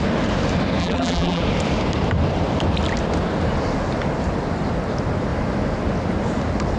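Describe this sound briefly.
Steady wind rumble on the microphone over water lapping against a plastic sit-on-top kayak's hull.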